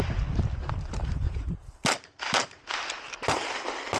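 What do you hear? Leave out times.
Strings of rapid 9 mm pistol shots from a Grand Power XCalibur red-dot pistol, with short pauses between strings, and steel targets ringing when hit.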